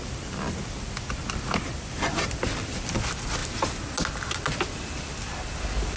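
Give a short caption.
Sharp plastic clicks and taps of ink pad cases being opened and handled while inking a stamp.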